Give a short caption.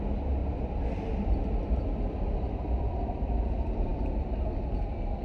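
Steady low rumble of rail traffic, heard from beneath an elevated railway viaduct.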